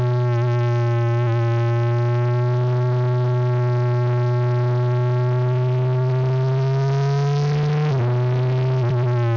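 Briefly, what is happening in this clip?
Abarth 1.4-litre turbocharged four-cylinder engine of a Tatuus Formula 4 single-seater, recorded onboard at speed on a circuit. The engine note falls and rises through a series of corners.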